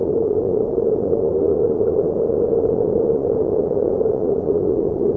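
A steady, muffled drone: an even low rushing noise with a hum running through it, with no rhythm and nothing high-pitched.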